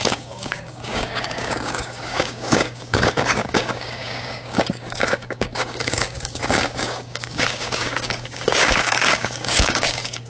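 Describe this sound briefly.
Cardboard backing of a toy blister pack being torn and scraped off by hand, in many short irregular rips and scratches.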